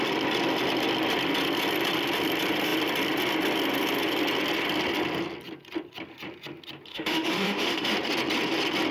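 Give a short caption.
Cotton candy machine running, its spinner head whirring steadily as it spins pink sugar floss.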